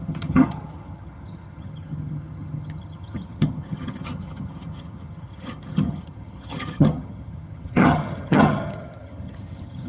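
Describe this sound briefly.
Pieces of scrap metal clanking and knocking together as they are shifted and pulled from a scrap pile, among them a long rusty steel pipe. The loudest strikes ring briefly, in bunches.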